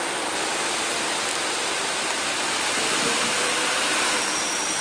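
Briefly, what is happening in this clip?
Road traffic on a steep hill.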